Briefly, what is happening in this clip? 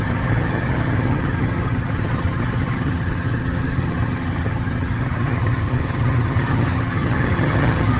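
Off-road vehicle's engine running steadily as it drives along a back road, with rumbling road noise.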